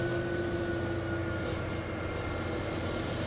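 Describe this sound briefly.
Mercedes-Benz Unimog U400 diesel with its front rotary broom sweeping snow off tram tracks: steady running with a held whine, over a steady hiss of brushed snow.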